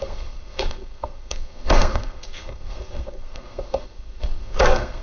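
Garlic cloves being whacked with a kitchen knife on a wooden cutting board, which loosens their papery skins: two heavy thumps, about two seconds in and near the end, with light knocks and clicks of the knife and cloves between.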